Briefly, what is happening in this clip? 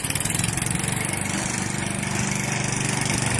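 Ryobi petrol push lawn mower being pull-started.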